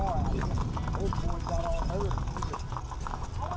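Mule hooves clip-clopping on a paved road, a steady run of irregular knocks.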